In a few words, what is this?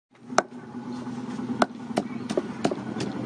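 mortar and pestle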